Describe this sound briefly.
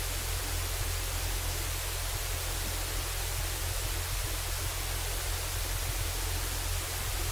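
Steady, loud static hiss with a low hum underneath, unchanging throughout; no distinct sound from the room stands out above it.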